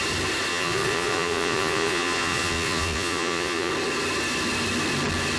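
Steady roaring rumble picked up by the onboard camera on a space shuttle solid rocket booster, with a few faint steady whistling tones running through it.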